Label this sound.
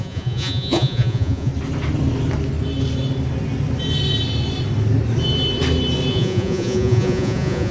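metal parts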